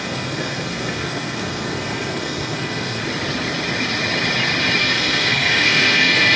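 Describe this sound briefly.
CNC plasma cutting and drilling machine running with a steady noise.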